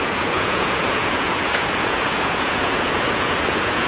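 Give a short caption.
Steady rush of flowing creek water, an even hiss with no breaks.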